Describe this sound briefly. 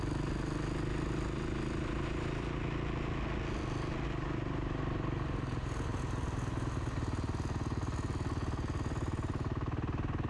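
Off-road dirt bike engine running at a fairly even throttle without pause.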